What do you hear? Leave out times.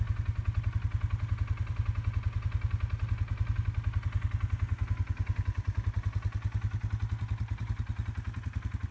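Polaris Sportsman 570 ATV's single-cylinder four-stroke engine idling steadily, an even, fast run of exhaust beats.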